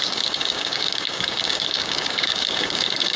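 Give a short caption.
Underwater coral-reef crackle: a dense, steady bed of tiny clicks from snapping shrimp, heard underwater.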